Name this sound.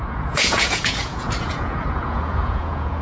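sword cut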